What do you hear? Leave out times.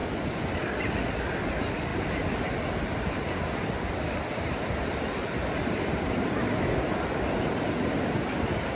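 Ocean surf breaking and washing up a sandy beach, a steady rushing.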